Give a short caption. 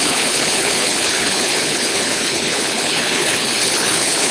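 Stream water rushing steadily over rock slabs in a small forest waterfall cascade.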